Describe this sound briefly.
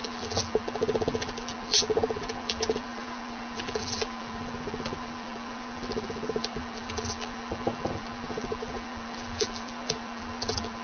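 Kitchen knife cutting a rack of raw pork back ribs into single-rib pieces on a cutting board.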